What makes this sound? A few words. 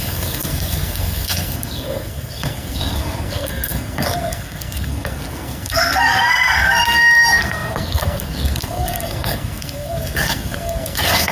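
rooster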